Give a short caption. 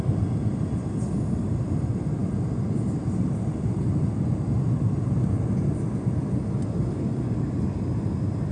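Steady low rumble of cabin noise inside an Airbus A220 in flight, the mix of airflow over the fuselage and its Pratt & Whitney PW1500G geared turbofan engines heard from a window seat beside the wing, as the airliner descends toward landing.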